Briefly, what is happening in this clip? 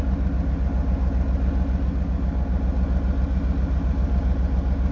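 Soviet M62 diesel locomotive's two-stroke V12 diesel engine idling steadily, with a fast, even beat.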